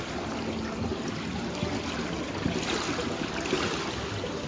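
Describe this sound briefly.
Indoor pool water splashing and lapping as a swimmer moves her arms, with water trickling into the edge overflow grate over a steady low hum.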